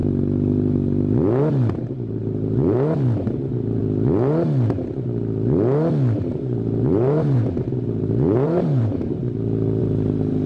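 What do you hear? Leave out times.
Kawasaki ZRX1200 DAEG's inline-four engine running through a Maverick titanium full exhaust with carbon silencer: idling.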